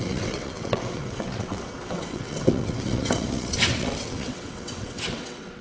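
Heavy cast tractor front axle assembly being shifted by hand on a steel plate on a concrete floor: scraping and scattered metal knocks, with a few sharper clanks about halfway through.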